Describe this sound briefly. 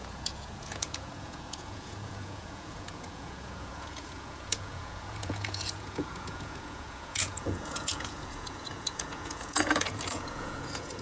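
Small metal and plastic parts of a diecast toy car being handled and pried apart: scattered light clicks and knocks.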